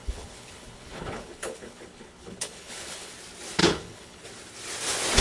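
A few separate knocks and clicks of objects being handled, the loudest about three and a half seconds in, then a rustle near the end.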